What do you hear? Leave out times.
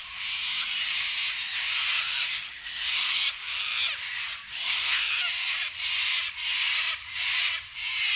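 Cockatoos screeching loudly from the trees, many harsh calls overlapping.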